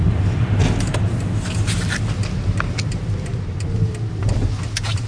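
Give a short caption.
Car heard from inside the cabin while driving on snow-covered streets: a steady low engine and road rumble, with scattered light clicks and ticks.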